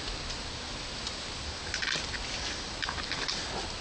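A few sharp, isolated clicks over a quiet background, from about one and a half seconds in; a man's voice begins near the end. No sustained rattle is heard.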